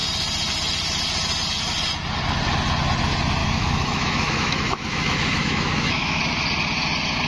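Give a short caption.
Homemade circular sawmill running steadily on its engine while the blade rips coconut-palm timber into boards. The saw's high whine changes in strength several times as cuts start and finish.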